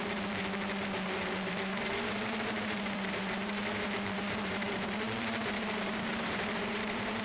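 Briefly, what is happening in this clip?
Blade 350 QX3 quadcopter's four brushless motors, heard close through the onboard camera.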